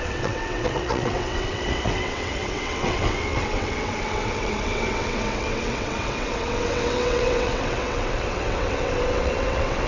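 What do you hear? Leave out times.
Seibu 2000 series electric train running, heard from inside the car. The traction motors whine in several tones that climb slowly in pitch and grow gradually louder as the train picks up speed, over a steady running rumble.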